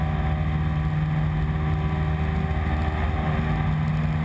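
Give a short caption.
Piper PA-15 Vagabond's small air-cooled flat-four engine and propeller in cruise, heard from inside the cabin: a loud, steady drone.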